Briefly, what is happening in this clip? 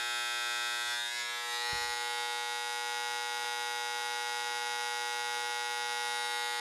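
Microwave-oven transformer, rewired with a heavy low-voltage secondary for spot welding, energised from the mains and buzzing loudly with a steady hum.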